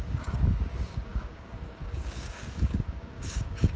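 Cooked hairy crab being cracked and pulled apart by hand: several short crunching crackles of shell and a sharp snap near the end, over irregular low rumbling bumps.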